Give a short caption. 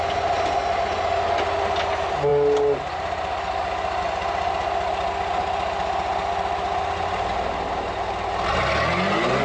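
Rock buggy's GM Vortec 4.3 V6 engine running under load on a steep rock ledge.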